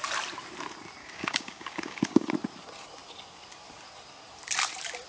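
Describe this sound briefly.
Light splashing and dribbling of stream water as a small fish is played on a float rod.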